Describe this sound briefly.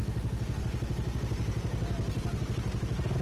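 Motorcycle engine running under way, with heavy wind buffeting the microphone.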